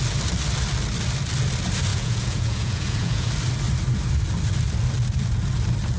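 Car driving in heavy rain, heard from inside the cabin: a steady low rumble with a hiss of rain and spray over it.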